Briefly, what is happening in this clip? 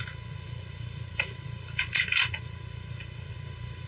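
Small clusters of short clicks and taps from computer input devices at a desk, over a low steady hum.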